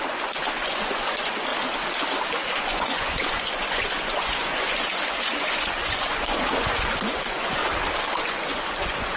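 Small creek running over rocks, a steady rush of water, with scattered light splashes and ticks and a few soft thumps as a hooked brown trout is played and brought to a net in the shallow water.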